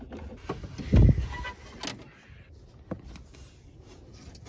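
Scattered clicks and knocks of hand tools and parts being handled while working on a vehicle, with one heavy, low thump about a second in.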